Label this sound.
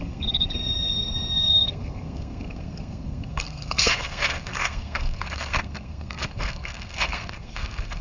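digging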